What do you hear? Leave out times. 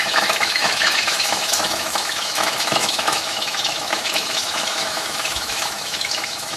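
Cornstarch-coated chicken thigh pieces shallow-frying in hot oil in a wok.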